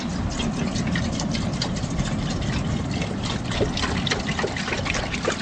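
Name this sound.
pouring water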